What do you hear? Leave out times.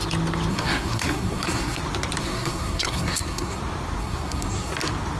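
Light clicks and taps of multimeter test-lead probes and plastic connector clips being handled and pushed together, scattered irregularly over a steady low hum.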